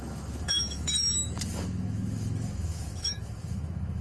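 A few light metallic clinks and taps of a wrench against the fuel pump's banjo fittings and lines, each ringing briefly, in the first second or so and again past three seconds. Under them runs a steady low hum.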